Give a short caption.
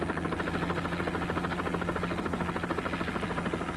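Helicopter flying overhead, its rotor beating in a rapid steady pulse.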